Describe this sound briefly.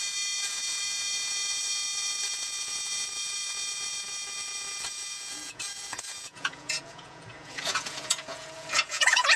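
AC TIG arc on aluminium buzzing steadily during welding.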